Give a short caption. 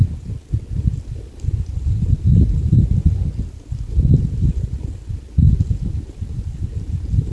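Wind buffeting the phone's microphone: an irregular low rumble that rises and falls throughout.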